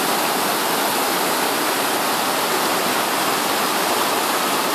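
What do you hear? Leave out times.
Waterfall crashing down over rock and boulders: a steady, loud rush of water.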